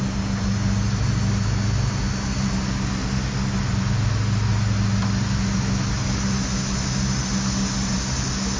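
Steady low mechanical hum of a motor or machine running, with a few fixed low tones that hold throughout.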